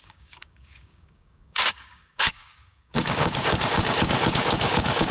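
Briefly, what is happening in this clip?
PSA-74 5.45x39 AK-pattern rifle fired outdoors.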